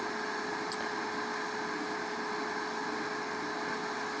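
Steady hum of a small fan, even in level, with a single constant tone running through it.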